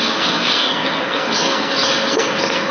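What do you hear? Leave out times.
Rapid high bird chirps repeat steadily.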